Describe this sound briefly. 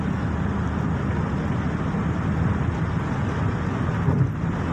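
Inside a car driving at highway speed: steady engine and road rumble.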